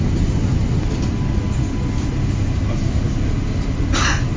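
Steady low rumble of a passenger train running, heard from inside the carriage. A short sharp noisy burst stands out about four seconds in.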